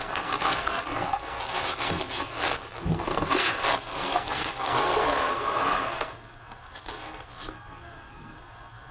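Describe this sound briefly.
Foam packing, a plastic bag and a cardboard box being handled as a bench power supply is unpacked.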